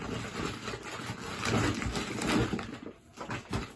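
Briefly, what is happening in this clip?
Handling noise close to the microphone: rustling, rubbing and small knocks as the paper card and phone are held and moved.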